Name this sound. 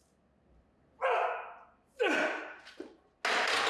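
grunting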